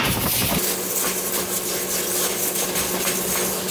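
Plastic bag crinkling as meju powder is poured out of it into a steel bowl, then, about a second in, the sound drops to faint soft rustling and light ticks of gloved hands working meju powder and chili powder together.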